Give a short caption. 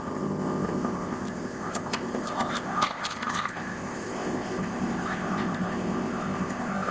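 Countertop blender motor running steadily, churning thick red chili sauce in a glass jar, with a few light clicks.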